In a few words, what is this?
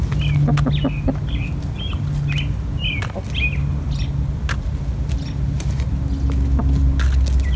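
chicken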